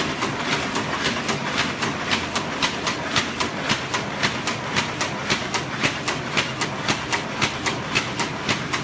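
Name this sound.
carton machine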